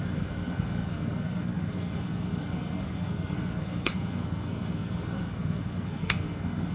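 Small scissors snipping yarn ends twice, two short sharp cuts a little over two seconds apart, over a steady low hum.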